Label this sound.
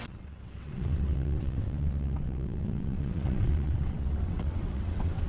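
ambient rumble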